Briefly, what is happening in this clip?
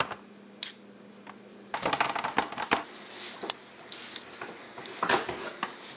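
Irregular clicks, taps and rustling of things being handled, in scattered clusters.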